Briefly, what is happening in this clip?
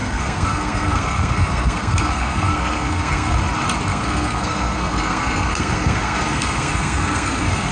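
A noisy bicycle rolling over paving stones: a steady low rumble from the tyres, full of small rattles and ticks from the bike itself.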